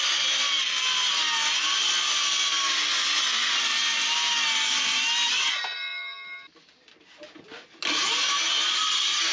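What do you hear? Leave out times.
DeWalt cordless circular saw cutting plywood, its pitch wavering slightly under load.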